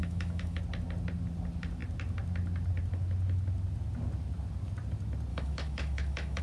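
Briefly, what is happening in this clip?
A makeup sponge dabbing paint onto a small wooden leaf cutout.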